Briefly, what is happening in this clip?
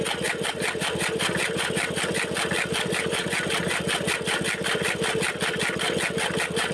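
Petrol-engine-driven chaff cutter (toka) running steadily, its small engine's rapid even beat mixed with the flywheel blades chopping green fodder.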